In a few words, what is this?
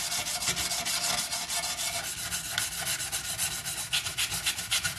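brush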